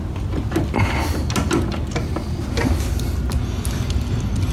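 Light metallic clicks and knocks of hand tools and parts being handled during shock installation on a motorcycle, a few separate taps about half a second to a second apart, over a low steady hum.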